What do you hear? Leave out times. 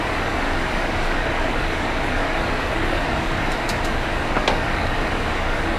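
Steady ventilation noise of a commercial kitchen's fans running.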